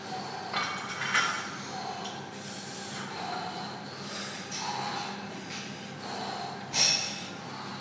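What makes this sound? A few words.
breathing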